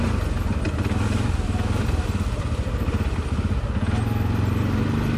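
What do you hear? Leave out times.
ATV engine running as the quad is ridden, its revs rising and falling with the throttle.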